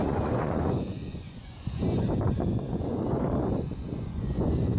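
Wind buffeting the microphone in irregular gusts, easing off briefly about a second in. Under it is a faint steady high whine from the motors of a distant Tarantula X6 hexacopter drone in flight.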